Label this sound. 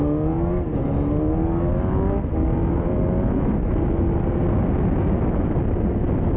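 motorcycle engine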